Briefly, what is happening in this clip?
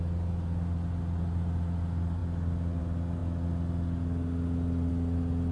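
Piper Super Cub's piston engine and propeller droning steadily in level flight, heard inside the cabin as a deep, even hum.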